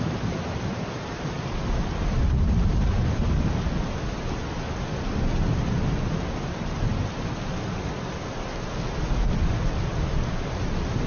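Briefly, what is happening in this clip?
Steady rain falling, with low rolls of thunder swelling and fading.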